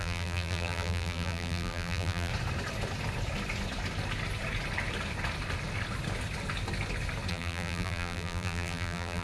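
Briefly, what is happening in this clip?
Small garden-pond waterfall spilling from a stone spillway into the pond: a steady splashing rush of falling water.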